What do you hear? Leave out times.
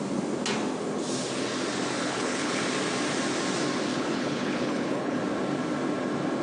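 Cadillac Cookers rotisserie smoker's automatic gas burner and blower running with a steady rushing hum and a faint steady whine, holding the cooker at temperature during seasoning.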